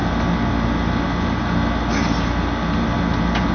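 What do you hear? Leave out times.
Close-up eating sounds: scattered clicks and crackles of chewing and tearing kubos flatbread and pizza.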